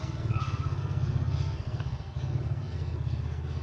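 A motor engine idling with a steady low rumble. A couple of light clicks come as a router bit is taken from its wooden case.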